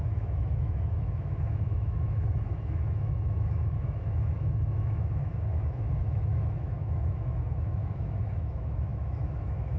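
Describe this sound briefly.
Dubai Metro train running at speed, heard from inside the front car: a steady, loud low rumble with a faint hum above it.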